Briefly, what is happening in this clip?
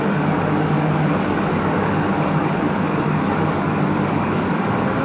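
CNC vertical machining centre milling aluminium with an end mill at high spindle speed, a steady cutting noise mixed with the spray of flood coolant, without a break.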